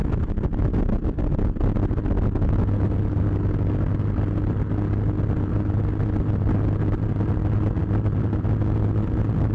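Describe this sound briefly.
Motorcycle engine running steadily at highway speed, with rushing air noise.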